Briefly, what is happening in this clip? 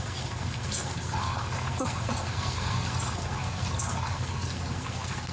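Steady trickling, pouring water over a low steady hum.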